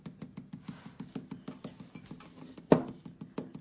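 Rapid light tapping of a marker against a rubber stamp on a clear acrylic block, several taps a second, as ink is dabbed onto the stamp. One sharper, louder click about three seconds in.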